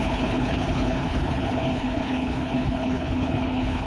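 Three-phase electric locomotive (Indian Railways WAG-9) running along the track: a steady rumble with a constant electrical hum.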